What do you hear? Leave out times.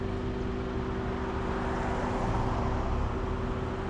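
Steady drone of a motor vehicle running.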